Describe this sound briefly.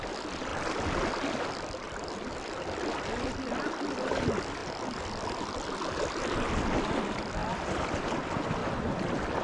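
Fast-flowing shallow creek water rushing steadily over gravel, with some wind on the microphone.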